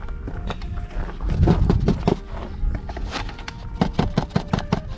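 Scattered knocks and clicks of a tractor's hard plastic air-intake parts being handled, with a quick run of sharp clicks about four seconds in.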